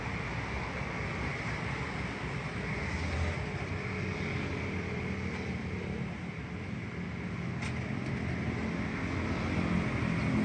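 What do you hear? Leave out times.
Steady noise of motor-vehicle engines in street traffic, with a few light clinks of utensils.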